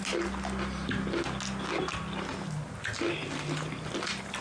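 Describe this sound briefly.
Two people eating rice and rajma curry with their hands from steel plates, heard close-up: chewing and mouth smacks with many short, irregular clicks, and fingers working the rice on the plates.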